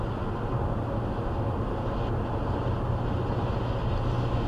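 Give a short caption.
Steady road and tyre noise with a low rumble, heard inside a car cruising on a highway at about 73 mph.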